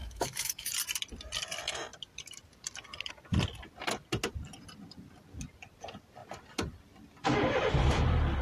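Scattered clicks and knocks, then near the end the Renault 1.4 petrol engine starts: a brief burst as it cranks and catches, settling into a steady idle rumble. It runs on freshly cleaned and gapped spark plugs.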